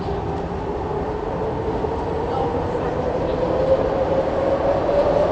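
Electric commuter train's traction motors whining, the tone rising steadily in pitch and getting louder as the train gathers speed, over a low rail rumble.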